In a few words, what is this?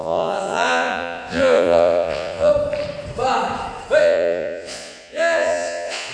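man shouting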